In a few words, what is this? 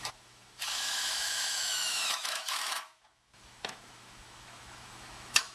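power drill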